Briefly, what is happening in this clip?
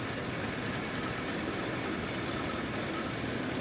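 Motorized sugarcane juice press running steadily with a constant mechanical drone while cane stalks are fed through its rollers.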